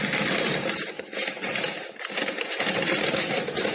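Sheets of paper being pulled out and unfolded by hand: a dense crinkling rustle full of sharp little crackles, dying away near the end.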